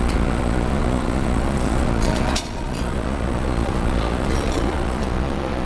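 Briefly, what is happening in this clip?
Hydraulic system of an Amada HFE press brake running with a steady hum.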